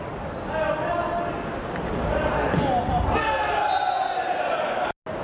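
Volleyball being struck and thudding in an echoing sports hall, with a clear hit about two and a half seconds in, over shouting and calls from players and onlookers. The sound drops out briefly near the end.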